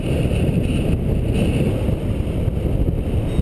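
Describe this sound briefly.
Steady rushing wind buffeting the camera's microphone as the paraglider flies.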